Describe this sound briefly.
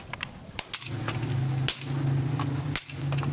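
Hand hammer striking red-hot steel on a post anvil.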